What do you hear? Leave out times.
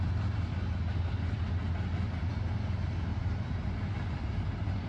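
Freight train of covered hopper cars and boxcars rolling past: a steady low rumble of steel wheels on the rails, slowly getting quieter.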